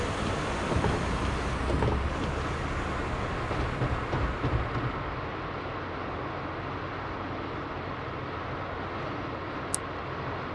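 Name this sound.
car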